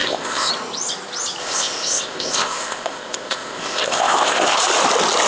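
A large bass strikes a big-bait swimbait at the surface beside a dock and thrashes, making loud, continuing splashing from about four seconds in. Before it come a few sharp clicks and a run of short falling chirps.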